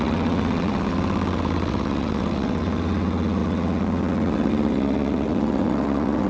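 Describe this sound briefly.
Victory V92C Deluxe motorcycle's V-twin engine running at a steady idle just after starting.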